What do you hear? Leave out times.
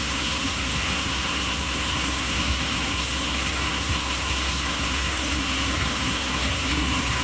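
Steady, continuous machine noise, like a motor running under load.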